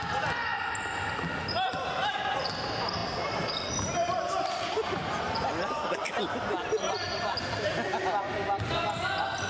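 Basketball game on a hardwood gym court: the ball is dribbled on the floor while sneakers give short high squeaks. Players and spectators call out, all echoing in the big hall.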